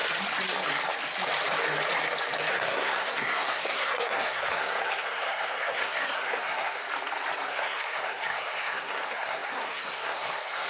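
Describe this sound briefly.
A steady stream of water pouring from a plastic pipe and splashing into a shallow concrete fish pond.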